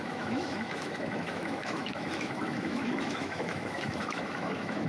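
Water sloshing around a small tour boat on a river, with wind on the microphone: a steady rushing noise with a few faint ticks.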